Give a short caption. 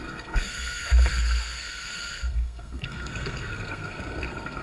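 A scuba diver breathing underwater through a regulator, heard through a camera housing.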